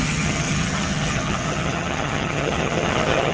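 Automatic car wash heard from inside the car's cabin: water jets spraying against the windshield and spinning cloth scrubber brushes sweeping the side of the car, over a steady low rumble. The noise grows a little louder near the end.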